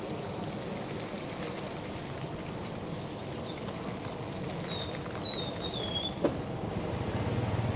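Street traffic noise, steady, with a few short high squeaks a little past the middle and a sharp click about six seconds in; a low rumble builds near the end.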